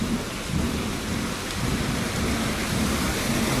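Water from a street fountain pouring down its stepped cascade into the basin: a steady rushing splash, with a low rumble underneath.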